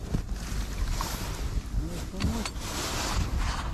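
Wind buffeting the microphone, with clothing rustle and scattered sharp knocks as a freshly caught perch is landed and handled on the ice.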